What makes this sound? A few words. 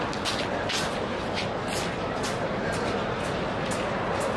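spray can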